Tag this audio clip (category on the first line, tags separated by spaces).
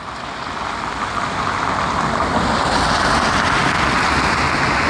Soundscapes > Urban
vehicle car traffic